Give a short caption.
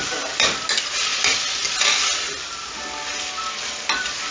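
Ginger-garlic paste with onions and tomatoes frying in oil in a steel pot, a steady sizzle as it is sautéed. A steel spoon stirs and scrapes through it.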